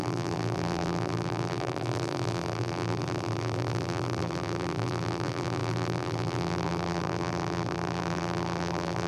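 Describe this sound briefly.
Bobcat 610 skid steer's engine running steadily just after a cold start on the choke.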